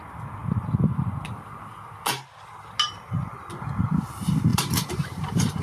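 A .177 Reximex Throne Gen-2 PCP air rifle firing once, a sharp crack, followed about three-quarters of a second later by a second, fainter sharp sound, and another near the end. Wind rumbles on the microphone throughout.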